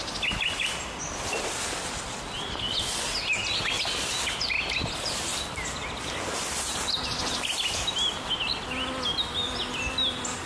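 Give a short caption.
Several birds singing at once, a common nightingale among them, in quick, varied phrases of chirps and trills.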